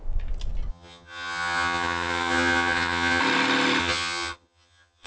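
A low wind rumble, then an electric power tool runs steadily for about three seconds and stops. A short, loud hissing burst of tool work begins near the end.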